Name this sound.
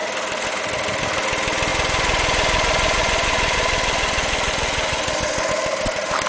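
truck engine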